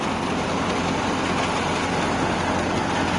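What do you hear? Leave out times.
Tractor-driven wheat thresher running steadily: the tractor engine's hum under the clatter and rush of the threshing drum and shaking sieves as grain and chaff pass through.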